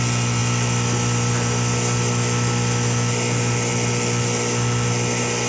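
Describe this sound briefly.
1969 Johnson 6 hp two-stroke twin outboard motor running steadily under way, pushing a small aluminium boat into wind and chop.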